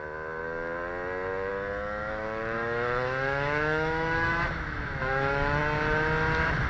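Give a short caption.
Lambretta scooter's Casa Performance SSR265 two-stroke engine idling low.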